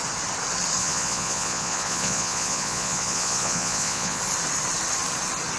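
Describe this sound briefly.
Steady hiss of a stovetop pot of alugbati (Malabar spinach) simmering in water, swelling and easing gently.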